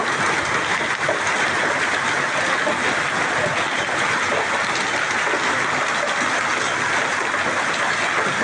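Heavy hail falling: a loud, steady din of countless small hailstone impacts with no letup.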